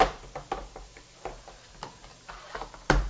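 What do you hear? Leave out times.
Light clicks and taps of trading cards in rigid plastic toploaders being handled and set down on a playmat.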